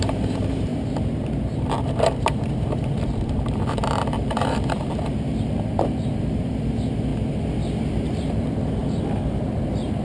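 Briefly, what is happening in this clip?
Motorcycle engine idling steadily, with a few sharp clicks and knocks close to the microphone.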